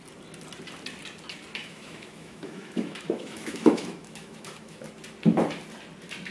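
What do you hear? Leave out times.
A corgi puppy's claws pattering and skittering on a hardwood floor as it chases a rope toy, in irregular light taps.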